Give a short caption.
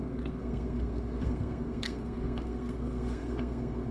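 Close-up chewing of Flamin Hot Cheetos nachos with cheese and sour cream.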